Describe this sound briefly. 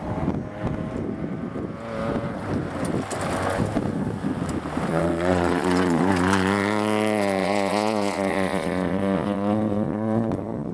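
Peugeot 107 rally car engines revving hard on a gravel stage.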